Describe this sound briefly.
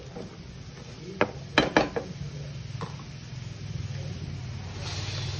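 Wooden spatula stirring and knocking against a nonstick pan.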